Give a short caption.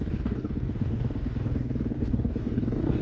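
Kawasaki KX450 four-stroke single-cylinder motocross engine riding off at low speed, its revs rising and falling as the throttle is worked, heard from the rider's helmet camera.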